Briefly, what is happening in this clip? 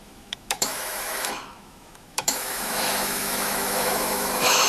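Steam iron pressing a fabric waistband, hissing in several bursts of steam with a few sharp clicks between them.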